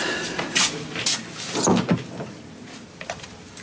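A room door swinging shut with one sharp knock about one and a half seconds in, with a few lighter clicks and rustles before it.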